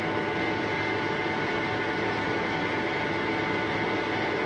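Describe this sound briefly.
Rice seed sorting machine running steadily: a continuous motor hum with several fixed tones over a constant rattle of rice grains on its sheet-metal tray.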